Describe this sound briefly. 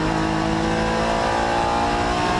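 Race car engine heard from inside the cockpit, running hard and revving up and down through the gears: pitch climbs under acceleration and falls back at each shift and under braking for corners.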